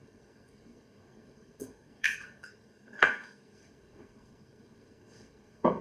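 Scattered short clicks and scrapes of eggshells and a ceramic mug being handled on a kitchen counter, the loudest about three seconds in, then two quick knocks near the end.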